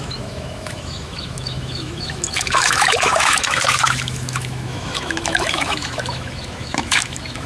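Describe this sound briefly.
Shallow river water splashing and trickling as it is stirred by hand, in four bursts with quieter lapping between them.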